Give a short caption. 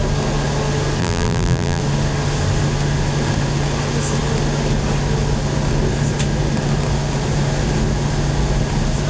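Cabin noise of a JR-West local electric train on the Hokuriku Main Line running along: a steady hum under a constant rumble of wheels on rail, with a couple of faint clicks.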